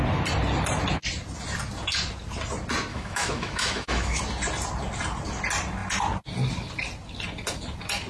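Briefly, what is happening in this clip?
A person eating food off skewers: chewing and wet mouth and smacking sounds, with many short clicks scattered through.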